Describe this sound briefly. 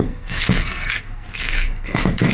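A hand mixing thick cake batter in a plastic bowl.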